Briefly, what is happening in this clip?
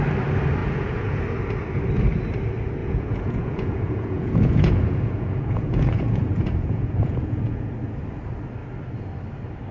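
A car driving on city streets, heard from inside.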